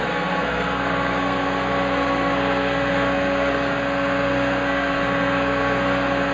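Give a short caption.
An engine idling steadily.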